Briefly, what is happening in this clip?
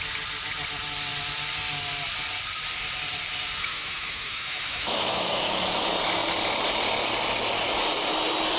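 An electric power tool running and working wood, a steady loud whirring grind.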